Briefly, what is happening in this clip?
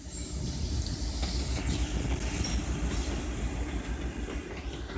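CNR CKD8H diesel-electric locomotive and its passenger coaches passing.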